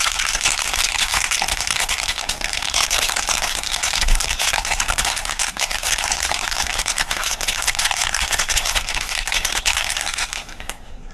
A quick recording of me mashing buttons on an Xbox360 controller.
xbox-controller, game, Rode, sound, machine, home-recording, gamer, controller, appliance, gaming, nt1-a, button-mashing, xbox